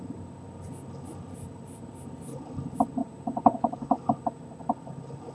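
Charcoal stick drawing on paper in short, faint strokes. In the second half, a quick run of about eight short pitched clucking sounds, louder than the strokes, from an unclear source.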